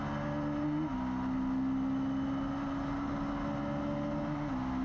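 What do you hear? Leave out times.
Suzuki SV 90° V-twin motorcycle engine at speed on a track lap, its pitch climbing and stepping with gear changes.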